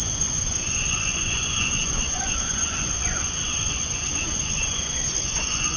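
Steady, shrill drone of an insect chorus, with a fainter wavering tone lower down beneath it.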